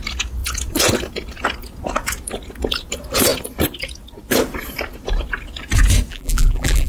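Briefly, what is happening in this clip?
Close-up chewing of rosé tteokbokki and wide glass noodles in rosé sauce.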